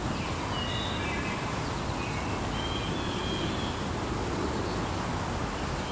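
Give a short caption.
Steady outdoor background noise with a small bird's short chirping calls, coming in several brief clusters.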